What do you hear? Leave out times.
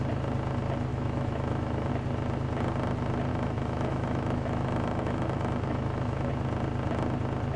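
City bus running along, heard from inside the passenger cabin: a steady engine drone with road noise.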